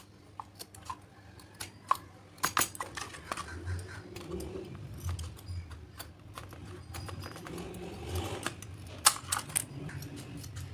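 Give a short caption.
Steel scissors cutting lengthwise through a plastic silicone sealant cartridge.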